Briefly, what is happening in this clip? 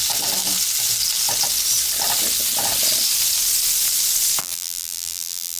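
Melted butter sizzling steadily in a hot frying pan, a high even hiss.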